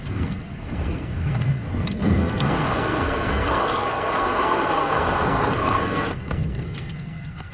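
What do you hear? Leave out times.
A drilling machine running with a twist drill cutting into a steel bar, re-drilling at a slightly larger diameter a hole that drifted off position. The cutting sound grows louder in several long stretches and drops back between them.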